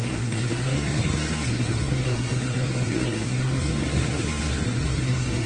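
Kawasaki GT550's air-cooled inline-four engine idling steadily.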